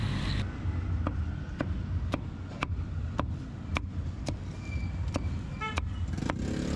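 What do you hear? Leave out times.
Steady street traffic noise with car horns tooting, over repeated sharp knocks of a steel cleaver chopping roast pork on a wooden chopping block.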